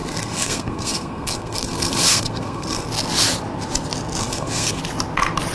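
Scalpel blade cutting through a sheet of Plastazote polyethylene foam in short, faint, scratchy strokes, the loudest stroke about halfway through, with a sharp click near the end.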